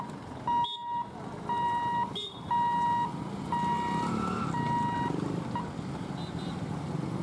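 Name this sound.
crossing alarm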